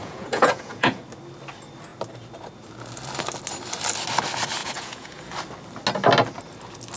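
A long bread knife sawing through a crusty ciabatta roll on a wooden cutting board, with a rasp from the crust in the middle. There are two sharp knocks about half a second in and a short cluster of knocks near the end.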